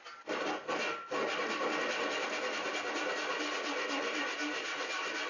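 Bahco handsaw cutting across a wooden handrail to form a tenon shoulder: a couple of short starting strokes, then steady, fast back-and-forth sawing from about a second in.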